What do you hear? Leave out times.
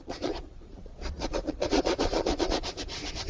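Fingers scratching and rubbing over the carpet covering of a subwoofer box, faint.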